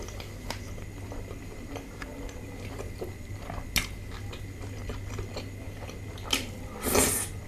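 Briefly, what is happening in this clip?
Close-up chewing and biting of a man eating saucy butter chicken with his hands.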